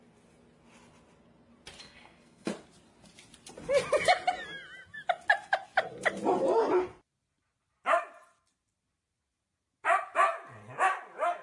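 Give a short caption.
Dog barking in several bouts of quick barks, with silent gaps between them.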